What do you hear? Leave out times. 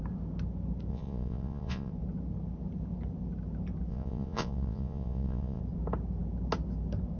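Small sharp clicks and ticks from hands handling hackle feathers and tools at a fly-tying vise, about half a dozen spread out.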